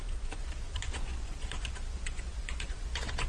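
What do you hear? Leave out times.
Typing on a computer keyboard.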